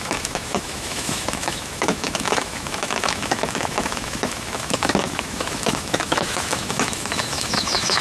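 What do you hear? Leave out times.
Small campfire of kindling crackling, with irregular sharp snaps and pops, the fire just catching after being nearly smothered.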